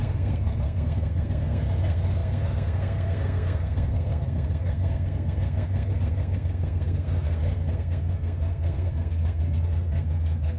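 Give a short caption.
Chevrolet 409 V8 in a 1933 Willys gasser. It starts at high revs during a tyre-smoking burnout.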